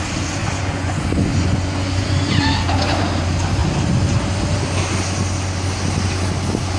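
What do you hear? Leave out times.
Diesel engines of tracked hydraulic excavators running with a steady low drone, over a dense clatter of rubble and metal as a building is torn down.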